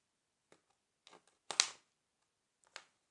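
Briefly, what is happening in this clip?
Scattered clicks and taps of small plastic and metal mobile-phone parts being handled and set down while the phone is taken apart, with quiet gaps between them.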